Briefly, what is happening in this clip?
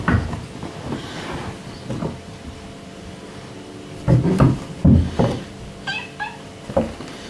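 A tabby kitten play-fighting with a hand on a wooden floor: irregular flurries of thumps, scrabbling paws and bumps.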